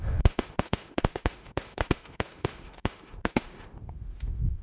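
A rapid, irregular string of sharp shotgun reports, about fifteen in three seconds from several hunters firing at once at incoming ducks, then dying away about a second before the end.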